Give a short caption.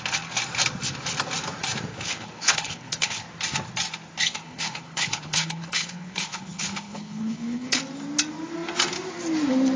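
Metal tools and mower parts clicking and clinking as work goes on under a ride-on mower's transaxle.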